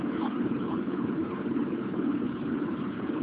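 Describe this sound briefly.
Steady low hum with hiss, holding an even level throughout with no sharp sounds.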